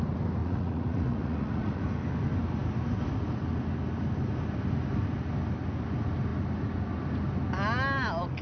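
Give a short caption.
Steady engine and road noise heard from inside a truck cab cruising at motorway speed.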